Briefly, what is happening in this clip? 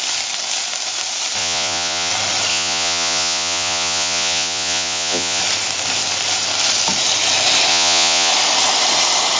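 Sliced onions and green curry paste sizzling in a nonstick pot, stirred with a wooden spatula, with a few light knocks.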